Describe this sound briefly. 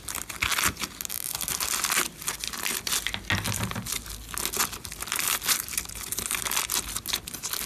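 Small foam beads being scooped by hand from a plastic case and pressed into soft slime, with a dense run of crackling and squeaking clicks.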